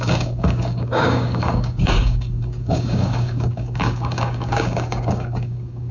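Light handling noises from small glossy handbags: scattered small clicks and faint rustles, with one sharper click about one and a half seconds in.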